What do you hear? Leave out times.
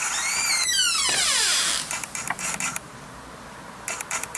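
A door creaking open.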